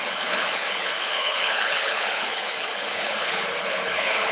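O gauge electric model train running on three-rail tinplate track: a steady whirring rumble of the motor and the wheels on the metal rails.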